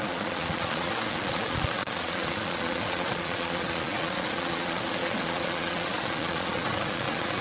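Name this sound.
machine hum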